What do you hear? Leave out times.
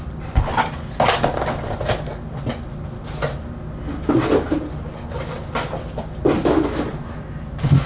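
Cardboard trading-card boxes being unwrapped and handled on a table: plastic wrapping rustling and tearing, with a string of sharp, irregular knocks and taps as the boxes are set down and opened.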